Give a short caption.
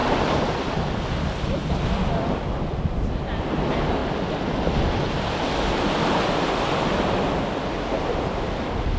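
Ocean surf breaking on a beach.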